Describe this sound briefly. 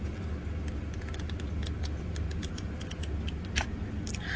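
Paper pages of a notebook being turned by hand: scattered light papery clicks and rustles over a steady low hum.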